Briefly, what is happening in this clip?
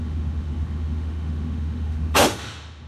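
Twelve pistol shots fired at an indoor range, each a sharp crack with a short echo tail: a single shot.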